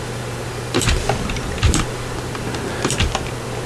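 Computer keyboard keys pressed in three short clusters about a second apart, faint over a low steady hum.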